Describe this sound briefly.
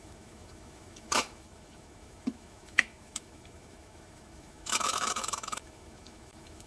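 Kitchen handling sounds as sauces are mixed in small ceramic bowls: scattered clicks and knocks of bottles, caps and a spoon against the bowls and stone counter.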